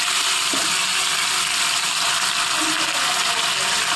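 Garlic cloves, dried red chillies and mustard seeds sizzling in hot oil in a steel frying pan: the tempering for lemon rice. A steady hiss that eases slightly about a second in.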